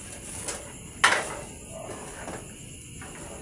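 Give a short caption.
Metal baking trays knocking and scraping against the oven's metal racks as they are moved, in scattered short clanks, some in quick clusters, over a steady high hiss.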